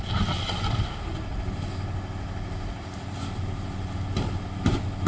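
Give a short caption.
Rear-loader garbage truck's diesel engine running as the truck pulls up.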